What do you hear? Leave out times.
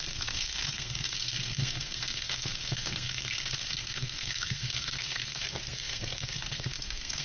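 Log fire crackling in a fireplace.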